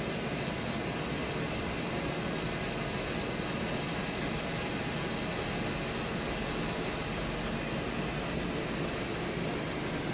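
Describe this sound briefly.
Rotary screw air compressor running with a steady hum.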